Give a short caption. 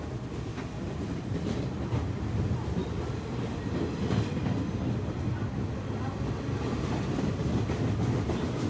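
R46 subway train pulling out of the station.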